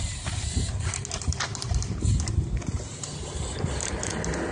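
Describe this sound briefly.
Lego Technic car's XL electric motor running as the car crawls over sandy gravel, with a faint steady hum and many light, sharp clicks from its plastic gears and wheels.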